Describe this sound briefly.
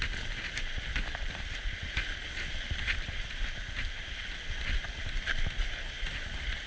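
Norco Bigfoot fat bike rolling over a packed-snow trail: a steady hiss from the wide tyres with many small, scattered crunching ticks, over a low wind rumble on the microphone.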